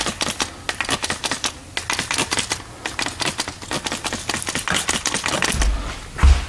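Trigger spray bottle of soapy water squirted again and again in quick succession, a rapid, irregular run of clicking spritzes, followed by a single heavy thump near the end.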